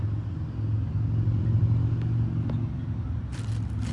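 A steady low engine hum, like an idling motor. Near the end comes a short rush of noise.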